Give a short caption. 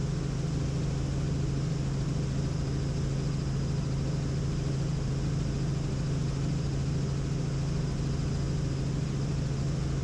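Helicopter in steady flight: an unbroken engine and rotor drone with a strong low hum, unchanging throughout.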